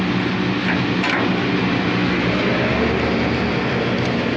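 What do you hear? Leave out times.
A steady machine hum made of several low, even tones, with scattered light clicks and knocks from time to time.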